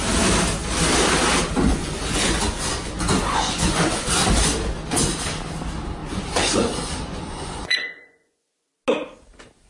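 Stiff cardboard panels of a homemade car costume scraping and knocking as the person inside unfolds it and stands up into a robot shape. The sound cuts off suddenly near the end, followed by a single knock.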